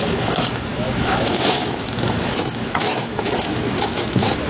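Silver Roosevelt dimes clinking against one another as a hand sweeps and scoops them up on a cloth, in several short bursts of clinks.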